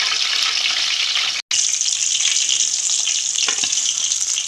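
Chicken koftas deep-frying in hot oil: a steady, dense sizzle that drops out for an instant about one and a half seconds in, then carries on.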